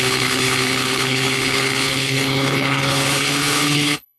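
Portable fire pump engine running hard at high revs, driving water through the attack hoses, its pitch nearly steady over a hiss of rushing water. Cuts off suddenly about four seconds in.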